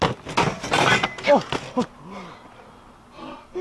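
A BMX bike landing on a plywood grind box with pipe coping: several sharp knocks and clatters in the first two seconds, the loudest about a second in, as the rider slides off the box. A man's short 'Oh' follows.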